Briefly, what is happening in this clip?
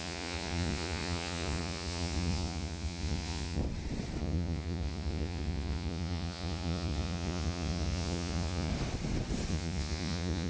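Sea waves surging and breaking over rocks, with wind buffeting the microphone in a steady low rumble.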